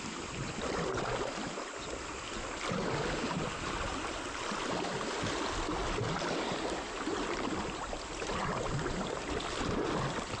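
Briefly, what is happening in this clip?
River water rushing and splashing around an inflatable kayak in shallow current.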